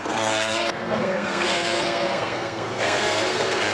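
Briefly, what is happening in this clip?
Group C sports-prototype race car engines.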